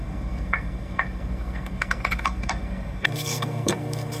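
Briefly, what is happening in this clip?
Kitchen knife slicing a peeled banana on a wooden cutting board.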